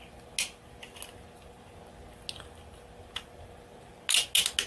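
Hard 3D-printed plastic parts of an eggbeater hand drill clicking and knocking together as a tapered plastic piece is worked down through a hole in the frame: a single click a little under half a second in, a few faint ticks, then a quick cluster of four or five sharper clicks near the end.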